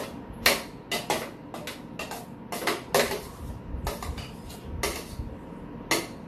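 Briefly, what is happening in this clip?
Metal spoons clinking and scraping against stainless steel bowls, a dozen or so irregular sharp clinks, over a faint steady hum.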